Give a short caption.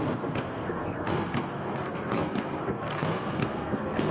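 Fireworks display.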